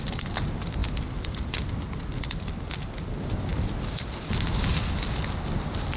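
Brush pile of dry branches burning, crackling and popping with many irregular sharp snaps over a steady low rumble.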